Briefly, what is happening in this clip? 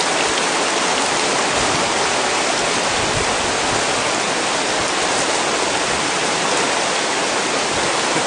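Shallow river running steadily over stones, an even rush of water.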